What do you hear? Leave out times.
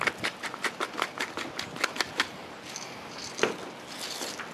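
Hand-twisted pepper mill grinding peppercorns: a rapid run of dry crunching clicks.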